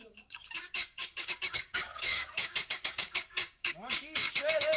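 Penned poultry calling in loud, rapid, harsh repeated notes, several a second. The calls are sparse at first and become a dense chatter about two seconds in.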